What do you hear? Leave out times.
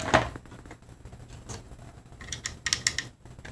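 Scattered sharp clicks and rattles of a plastic screwdriver-bit case being opened and small steel bits being handled, with one fitted into a screwdriver.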